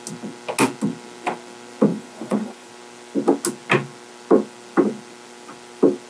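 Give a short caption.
Small magnetic balls clicking and snapping together as strips of them are pressed onto the structure.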